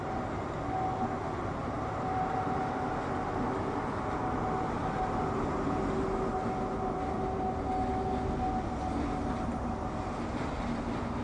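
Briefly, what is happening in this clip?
Diesel locomotive hauling a train slowly past, its engine running with a steady hum that grows louder as the train draws near.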